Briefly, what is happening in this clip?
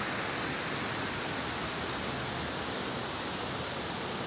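Waterfall cascading over rocks into a pool: a steady rush of falling, churning water.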